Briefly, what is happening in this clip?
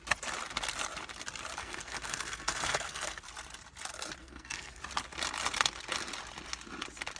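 Chip bags crinkling and rustling as they are handled.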